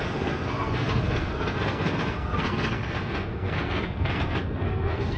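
Mine-train roller coaster cars rattling and rumbling along the track, heard from a seat on board. Near the end a high tone rises, holds briefly and drops away.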